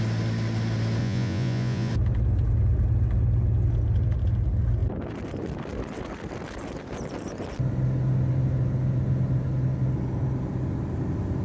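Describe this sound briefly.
Small airplane's engine and propeller droning steadily, heard from inside the cabin in flight.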